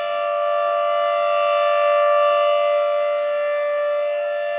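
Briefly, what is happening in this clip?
A dam's warning siren, sounded for the opening of the spillway shutters.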